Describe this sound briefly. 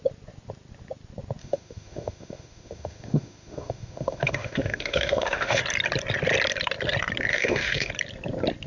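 Underwater camera audio as a freediver swims up to the surface. Water first crackles faintly.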